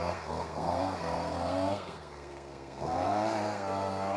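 Small engine of a walk-behind mechanical 'burrinho' terracing machine working on a coffee slope, its revs rising and falling under load. It drops back about two seconds in, then revs up again about a second later and holds steady.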